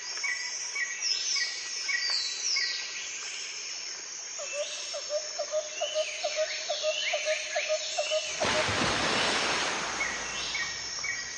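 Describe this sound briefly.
Nature soundscape of several birds chirping and calling over insect noise.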